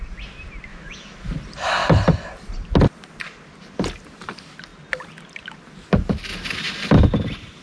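Scattered knocks and clicks against a plastic kayak, with a short rustle about two seconds in, as a small sooty grunter caught on treble hooks is held and unhooked.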